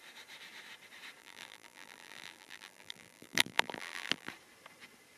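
Model railway diesel locomotive running along the track: a faint, steady whirr of its motor and wheels, then a quick run of sharp clicks about three and a half seconds in.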